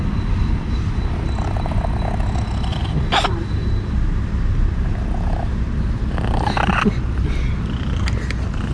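Orange tabby kitten purring loudly and steadily while being stroked. There is a brief sharp noise about three seconds in.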